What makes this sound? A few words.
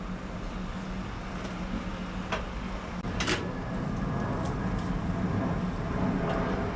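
machinery hum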